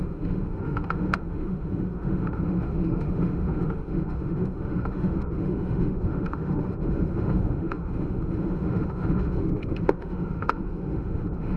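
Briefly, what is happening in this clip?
Steady rumble of wind and road vibration on a handlebar-mounted camera's microphone as a road bike climbs slowly, with scattered sharp clicks.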